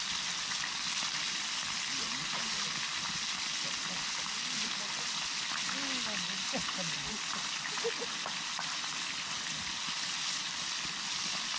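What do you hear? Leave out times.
Small fish frying in hot oil in a cooking pot.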